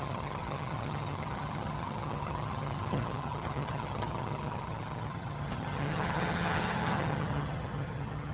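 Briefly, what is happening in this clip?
Scania R450's 13-litre six-cylinder diesel idling steadily.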